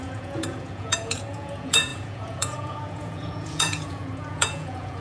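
A metal spoon stirring macaroni and beans in a glass bowl, striking the glass in about six sharp, ringing clinks at uneven intervals.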